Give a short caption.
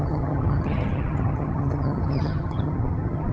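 Small birds chirping, a series of short high calls scattered through, over a steady low rumble.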